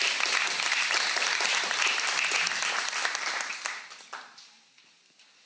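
Audience applauding, many hands clapping, dying away about four seconds in.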